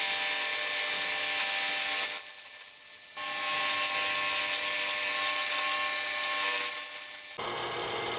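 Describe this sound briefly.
Manual milling machine running.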